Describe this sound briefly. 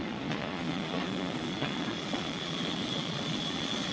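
Heritage railway train running along the track: a steady rumble with the clickety-clack of wheels over the rail joints.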